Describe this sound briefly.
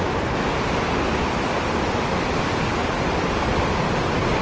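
Steady rushing wash of ocean surf, with wind rumbling on the microphone.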